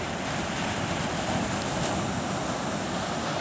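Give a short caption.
Ocean surf breaking on a sandy beach.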